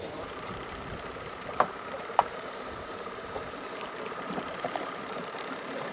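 Small boat's engine idling steadily, with two sharp knocks a little after one and a half seconds in, about half a second apart.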